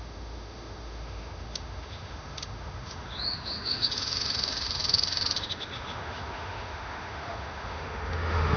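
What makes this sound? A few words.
outdoor ambience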